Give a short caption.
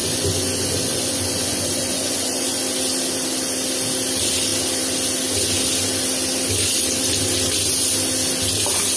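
Kitchen tap running into a sink while things are rinsed under the stream. The water's hiss swells in stretches as the stream strikes what is held under it, with a few light knocks against the sink.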